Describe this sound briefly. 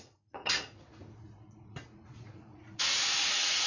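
Sharp knocks and clanks of steel parts and tools being handled.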